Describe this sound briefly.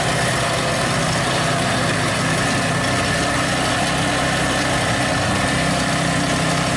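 A front-mounted RAMMY ATV mower's own small petrol engine and the quad bike's engine running steadily together while cutting tall grass.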